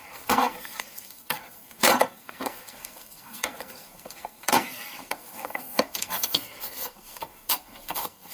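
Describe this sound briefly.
Handling noise from a drain inspection camera cable and a hose being worked by hand in a drain pipe: scattered clicks, knocks and rubbing.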